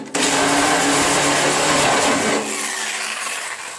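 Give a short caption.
Reciprocating saw cutting the sheet steel of a steel drum to free the corners of a door: a few short bursts.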